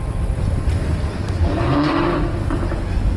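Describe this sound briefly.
Porsche 918 Spyder's 4.6-litre V8 running with a steady low rumble.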